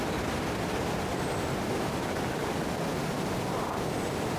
Zenkino (Зенькино) Village, Moscow district, Russian Federation. - Toads in a swamp #9
Near the village there is a swamp that hidden in the tall grass. Toads call on a background of a distant busy road.
Recorded with the XY misc of Zoom H5 recorder by hand.
Центральный федеральный округ, Россия, May 2020